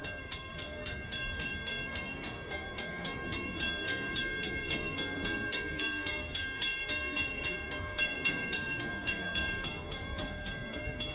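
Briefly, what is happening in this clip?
WCH mechanical crossing bell ringing in rapid, even strikes while loaded tank cars and covered hopper cars roll slowly over the crossing with a low, steady rumble of wheels on rail.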